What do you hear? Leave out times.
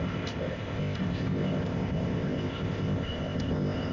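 Class 66 diesel-electric locomotive.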